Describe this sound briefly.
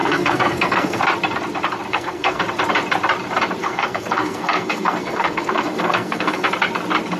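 Traditional stone grain mill running: the upper millstone turns under a grain hopper, with a fast, steady rattle of clicks from the wooden feed shoe over a constant hiss.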